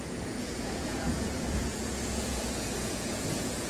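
Double-decker electric tram running along its rails, a steady low rumble heard from inside the upper deck.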